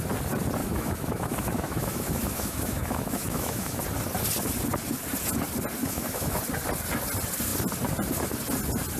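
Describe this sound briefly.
GWR Small Prairie tank locomotive 5542 running along the line, heard from its cab, with wind buffeting the microphone. A loud, steady rush of wind and running noise with no break.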